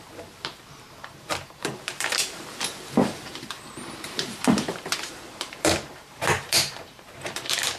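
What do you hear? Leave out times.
Irregular light clicks and taps of a graphics card's metal bracket and plastic parts knocking against a motherboard as the card is lined up and pushed into its PCIe slot.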